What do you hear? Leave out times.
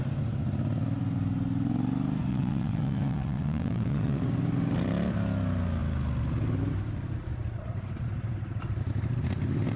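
Small engine of a modified off-road lawn tractor revving up and down under load as it climbs over rocks, its pitch rising and falling repeatedly.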